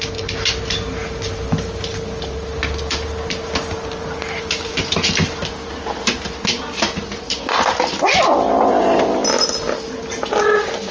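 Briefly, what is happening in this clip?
Bengal kitten growling over a toy ball.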